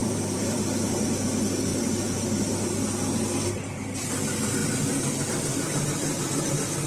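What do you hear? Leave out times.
Whirlpool AWE7516 top-loading washing machine running in service test mode.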